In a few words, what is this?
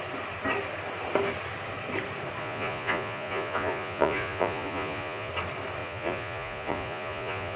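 frying and stirring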